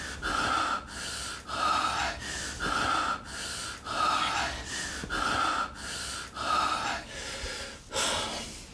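A man's heavy gasping breaths, about one a second, with a sharper, louder gasp near the end.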